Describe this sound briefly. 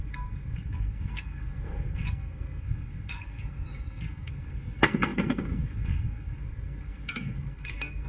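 Metal clinks and clanks as the brake discs and steel plates of a JCB 3CX backhoe axle's wet brake pack are handled and pulled out of the housing.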